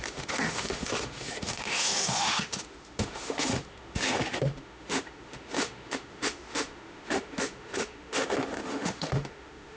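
Cardboard shipping box being handled and opened, with a stretch of cardboard scraping and rubbing about one and a half seconds in. Then come a series of short knocks as shrink-wrapped trading-card boxes are set down and stacked on the table.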